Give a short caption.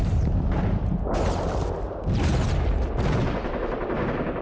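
Battlefield gunfire: many rapid shots and machine-gun fire in quick succession over a steady low rumble.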